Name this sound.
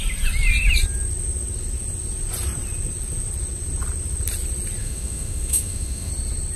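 bird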